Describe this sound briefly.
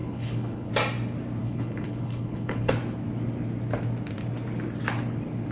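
Hands handling styrofoam packing and packaging on a wooden table: scattered light clicks and knocks.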